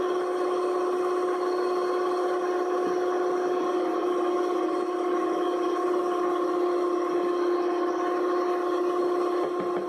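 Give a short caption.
Electric stand mixer running steadily, its motor giving a constant whine as the twin beaters work flour into cookie dough.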